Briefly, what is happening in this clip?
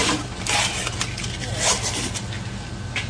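Paper label being torn and peeled off a cardboard tube of refrigerated biscuit dough, a series of short tearing rustles.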